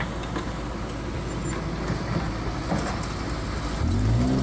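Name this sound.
vehicle engine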